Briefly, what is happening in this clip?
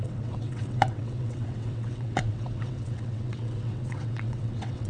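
A husky gnawing a Purina Busy Chewnola chew treat.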